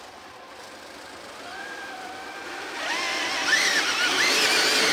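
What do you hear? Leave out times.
Electric motor and gear whine of Traxxas TRX-4 1/10-scale RC crawlers driving in snow.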